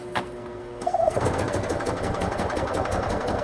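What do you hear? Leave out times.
A few light clicks.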